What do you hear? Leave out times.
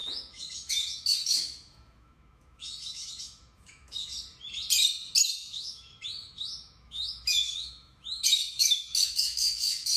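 Pair of lutino rosy-faced lovebirds chirping and screeching in rapid, high-pitched bursts, one call after another.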